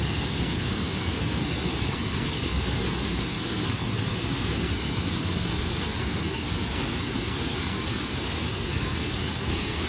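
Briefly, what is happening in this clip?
Muddy floodwater of a swollen river pouring over a rock ledge and churning through rapids: a loud, steady rush of water.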